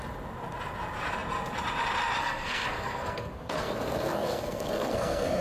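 Skateboard popping onto a metal handrail and sliding along it with a scraping, ringing sound. About three and a half seconds in it lands with a sharp slap, and the wheels roll on.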